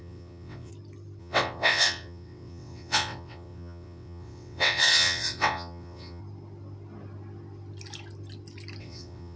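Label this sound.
dishes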